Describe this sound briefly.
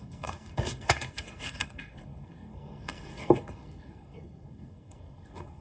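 A plastic card and rubber carburettor diaphragm being worked onto the carburettor piston by hand.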